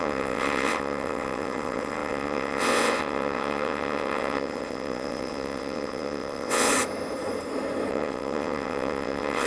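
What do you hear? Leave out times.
Oxy-fuel cutting torch flame running steadily against stainless steel compressor mounting bolts.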